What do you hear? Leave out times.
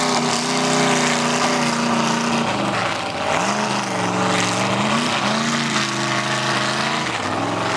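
Lifted 4x4 mega truck's engine revving hard as the truck churns through a mud pit.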